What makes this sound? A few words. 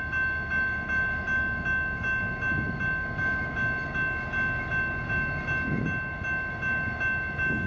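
train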